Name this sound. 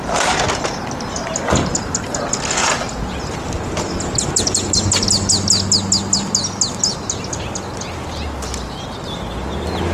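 birds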